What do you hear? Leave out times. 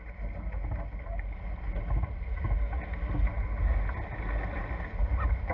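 Wind buffeting the microphone and water rushing and splashing off the hulls of a NACRA F18 catamaran sailing fast. It is a loud, gusty rumble that surges unevenly.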